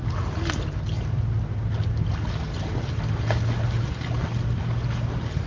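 Light splashing of a swimmer stroking through pool water, over a steady low rumble.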